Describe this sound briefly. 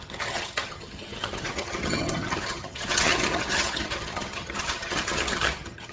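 Clear plastic bag of golden raisins crinkling and rustling as it is handled and shaken out, an irregular run of small crackles and clicks.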